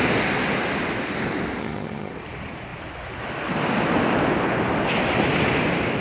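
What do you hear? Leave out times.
Black Sea surf breaking on a pebble beach.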